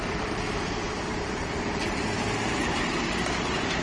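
Steady rumble of a freight train rolling away down the track, with a minivan driving past across the level crossing.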